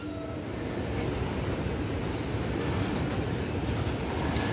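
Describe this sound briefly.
Freight train of hopper wagons rolling steadily past, the wheels rumbling and clicking over the rail joints, with short, scattered wheel squeals.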